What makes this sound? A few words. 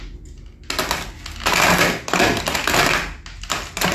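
shaker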